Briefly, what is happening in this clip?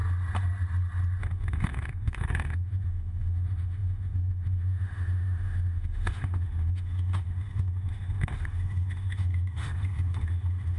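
Bicycle ride heard through a frame-mounted GoPro in its housing: a steady low drone of wind buffeting and road vibration, with scattered knocks and rattles from bumps in the road.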